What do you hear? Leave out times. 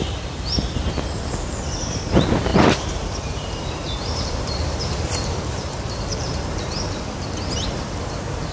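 Several songbirds singing and chirping, short high notes and quick pitch slides scattered throughout over a steady low rumble.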